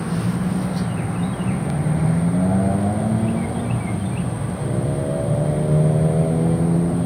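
A vehicle engine accelerating, its pitch rising slowly twice, as if pulling away and shifting up, with a steady high-pitched whine throughout.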